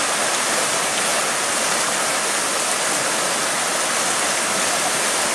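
River water rushing steadily over a shallow riffle of rapids.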